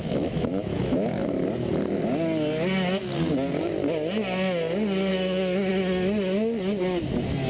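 Motocross bike engine heard from a helmet-mounted camera, revving up and dropping back again and again as the rider accelerates and shifts along the track, holding a steady high pitch for a few seconds in the middle and falling off sharply near the end.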